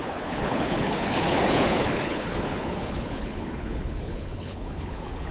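Ocean surf washing onto a beach, a wave swelling to a peak about two seconds in, with wind buffeting the microphone.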